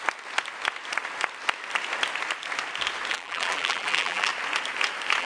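Audience applauding: separate claps at first, thickening into denser clapping about one and a half seconds in.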